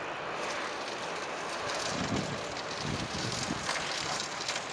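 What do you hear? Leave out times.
Airbus A320's CFM56 jet engines on final approach, a steady rushing jet noise that grows louder and gains a sharp high hiss as the airliner closes in over the runway.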